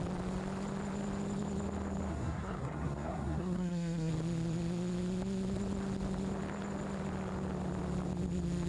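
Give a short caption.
Electric motors and propellers of a Hobby King F330 quadcopter buzzing steadily, heard from its onboard camera. The pitch dips and rises a few times as it flies.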